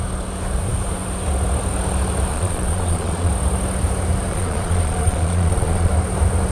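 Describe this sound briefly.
Kintetsu electric train running on the line, its low rumble growing gradually louder.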